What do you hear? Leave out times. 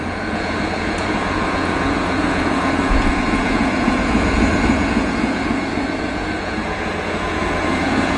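AirCraft PowerGlide cordless hard floor cleaner running, its twin rotating microfibre scrubbing pads spinning against an Amtico floor.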